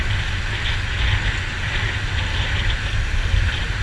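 Steady wind rumble on the microphone of a moving motorbike, over the road noise of the ride.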